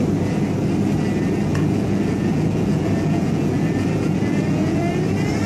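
Stepper motor driving the pointer arm of a 3D-printed model through a speed-test step pattern: a whine of several tones that climbs in pitch through the second half as the motor speeds up, over a steady low hum, with a click about two seconds in.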